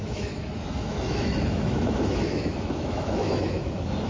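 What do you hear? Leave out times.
Double-stack intermodal well cars of a freight train rolling past at close range: a steady rumble of steel wheels on rail with a repeating clickety-clack as the wheelsets pass over the rail joints.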